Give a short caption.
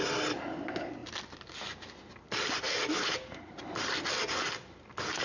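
Hand file scraping across the front edge of a metal revolver trigger guard held in a vise, beveling it.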